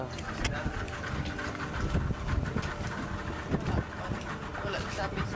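Motorboat engine running with wind rumbling on the microphone, and brief voices at the start and again near the end.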